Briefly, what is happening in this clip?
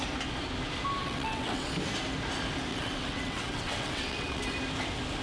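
Steady din of a car assembly line: a constant mechanical hum with scattered clicks and clanks, and short beeps at several pitches.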